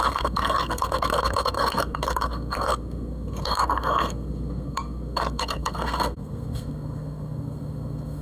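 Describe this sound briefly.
A utensil stirring mug brownie batter in a ceramic mug, scraping and clinking against the sides in two spells of quick strokes, with one loud knock between them.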